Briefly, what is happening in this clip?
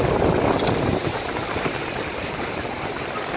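Small waves washing in over the sand.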